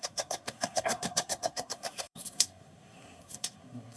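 A brush stroked rapidly over a yarn pom-pom to fluff it out, about eight strokes a second, stopping abruptly about two seconds in. A few faint clicks follow.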